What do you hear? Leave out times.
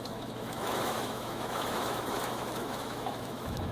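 Heavy thunderstorm rain falling steadily.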